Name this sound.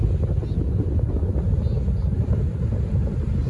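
wind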